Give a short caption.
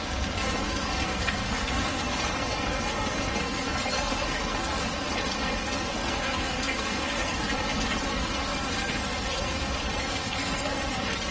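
Steady rain pouring down, with water running and splashing.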